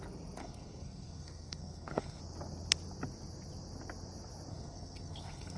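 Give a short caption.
Steady high chirring of crickets and other insects.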